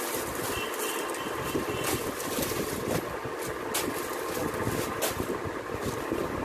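Cloth and plastic-packed suit pieces being unfolded and handled, rustling over a steady background rumble, with three sharp clicks, about two seconds in, at four seconds and just after five seconds.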